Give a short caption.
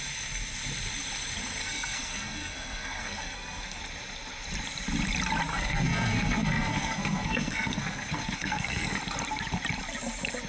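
A scuba diver's regulator breathing, heard underwater.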